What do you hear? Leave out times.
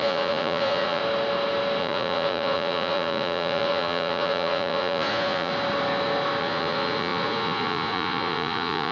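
Plastic pipe extrusion line running: a steady machine drone of motors and cooling blowers with several steady whining tones.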